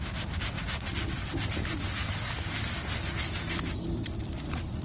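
Eggs frying in a pan over campfire embers, sizzling and spitting with a dense run of fine crackles.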